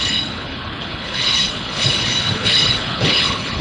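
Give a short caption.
Wheels of a Class 156 diesel multiple unit squealing as it runs over curved track and pointwork, several high squeal tones rising and fading in repeated waves, with knocks from the wheels over the rail joints.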